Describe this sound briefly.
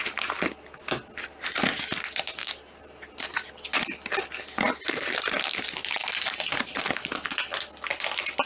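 Clear plastic card sleeves and rigid top-loaders crinkling and clicking in irregular bursts as trading cards are slid into them and handled.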